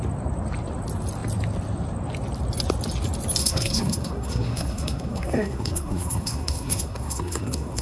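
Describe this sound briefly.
A small bunch of keys jingling in a toddler's hand as he walks, in light scattered clinks throughout, over a steady low rumble.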